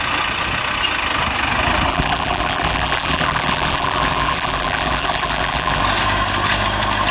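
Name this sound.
tractor engine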